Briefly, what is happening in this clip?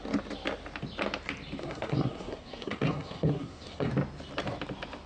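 Black plastic inner door trim panel of a car's rear door being handled and fitted against the metal door, giving irregular clicks, rattles and knocks.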